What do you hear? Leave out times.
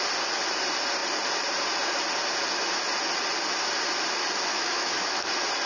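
Steady, even rushing noise inside a moving car, with no distinct engine tone or separate events.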